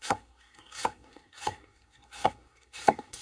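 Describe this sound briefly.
Meat cleaver chopping vegetables on a thick wooden stump chopping block.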